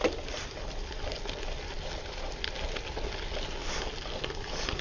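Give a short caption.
Gravel bike tyres rolling over a loose gravel road, a steady crackle and crunch of stones under the wheels.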